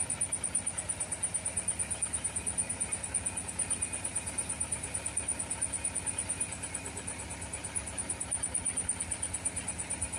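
Wheel loader's diesel engine running steadily with a fast, even throb while its raised bucket tips sand and gravel into a mini dump truck.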